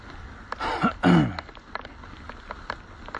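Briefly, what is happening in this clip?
A mountain biker's strained groans of effort.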